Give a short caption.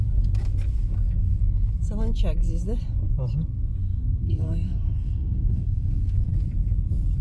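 Car interior road noise: the engine and tyres giving a steady low rumble as the car drives along a rough village road, heard from inside the cabin.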